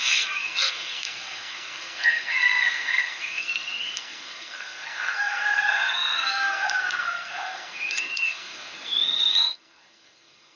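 Birds calling, chickens among them, with several short rising whistled notes and lower clucking calls. The sound cuts off abruptly about nine and a half seconds in.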